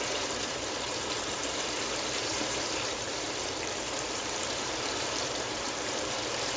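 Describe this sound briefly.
Breaded mullet deep-frying in a pot of vegetable oil, the oil sizzling and bubbling steadily.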